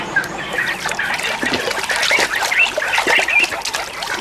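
Wild birds calling in bush country: many short calls with quick rises and falls in pitch, overlapping one another.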